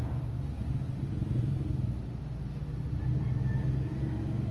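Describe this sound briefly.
A steady low machine hum.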